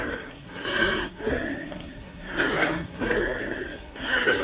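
A man's heavy breathing close to the microphone: quick, noisy breaths in and out, about six in all, roughly one a second.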